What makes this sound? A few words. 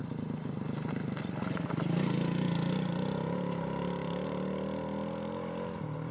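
moped engine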